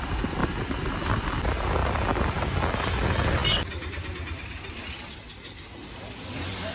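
Motorcycle on the move: the rumble of engine and road with wind noise on the microphone. It cuts abruptly about halfway through to a quieter stretch of road and traffic noise.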